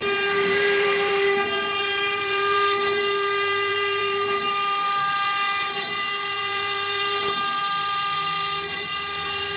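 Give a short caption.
CNC router spindle running at high speed while it engraves letters into a board.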